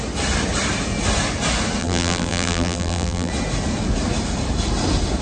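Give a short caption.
Steam locomotive pulling a train of open passenger cars away.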